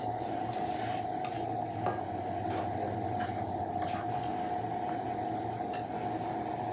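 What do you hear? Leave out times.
Minced mutton sizzling in a non-stick pan while a spatula stirs it, with frequent short scrapes and clicks of the spatula against the pan.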